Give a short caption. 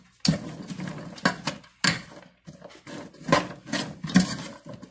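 A spoon stirring chopped leeks and carrots in a pot as they sauté in butter: irregular scrapes and knocks against the pot, sometimes several in quick succession.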